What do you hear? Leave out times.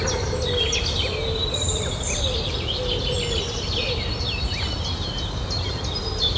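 Small songbirds singing, a busy mix of high chirps and trills, over a steady low rumble.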